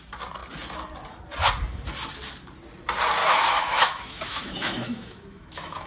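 Steel plastering trowel scraping skim coat across a wall in repeated strokes, with light clicks between them; the longest and loudest stroke comes about halfway through.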